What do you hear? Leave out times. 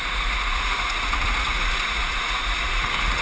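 Wind and tyre noise of a soap box racer coasting downhill, heard from a camera on its nose: a steady rushing noise that grows louder as the car picks up speed, over a low rumble from the wheels on tarmac.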